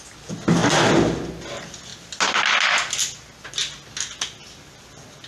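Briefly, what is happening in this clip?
Hand screwdriver and the plastic cabinet parts of an LG top-loading washing machine being handled during disassembly: scattered clicks and knocks.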